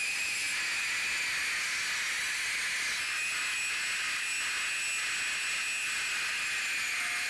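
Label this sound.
rotary tool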